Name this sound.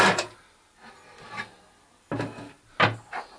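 drill press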